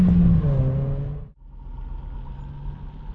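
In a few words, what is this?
car engine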